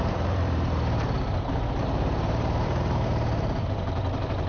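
Dnepr MT-10 motorcycle's flat-twin engine running steadily with a deep hum, which eases off a little about four seconds in.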